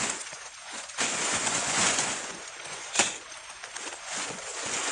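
Rustling and swishing of dense grass and fern fronds as a person moves through thick vegetation, with a sharp snap about three seconds in and another near the end.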